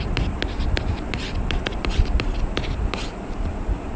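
A plastic stylus writing on a tablet, making quick clicking taps and light scratches as it forms handwritten symbols. There are about four clicks a second, and they stop shortly before the end.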